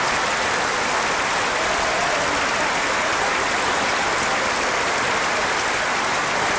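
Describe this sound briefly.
Large audience applauding steadily, the claps merged into one dense, even sound.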